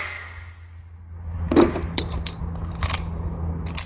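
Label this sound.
pistol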